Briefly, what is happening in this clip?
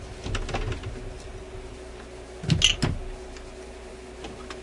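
Small metal tool clicking and scraping against a record changer's metal mechanism while prying at a retaining clip: scattered light clicks.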